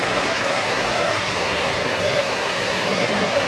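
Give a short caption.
O scale model train running past on its track: a steady rumble of wheels on the rails with a faint, even hum.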